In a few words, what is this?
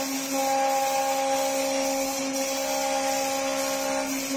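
drilling machine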